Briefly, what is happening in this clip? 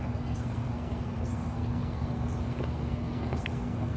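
Outdoor ambience.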